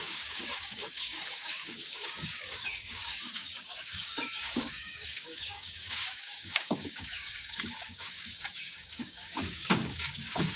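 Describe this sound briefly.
Goats feeding on fresh-cut grass from a wooden trough: steady crackling, tearing and rustling of the leaves as they pull and chew, with a few sharper knocks against the wood.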